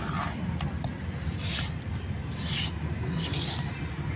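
A hand scraping and wiping ground rice-and-lentil paste across a shil grinding stone to gather it up, heard as three separate rasping strokes, after two light clicks about a second in.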